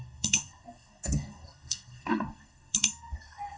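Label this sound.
computer keyboard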